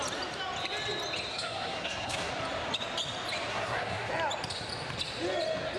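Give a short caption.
Basketball being dribbled and bouncing on a hardwood gym floor, repeated sharp knocks, under a steady mix of players' and spectators' voices echoing in a large hall.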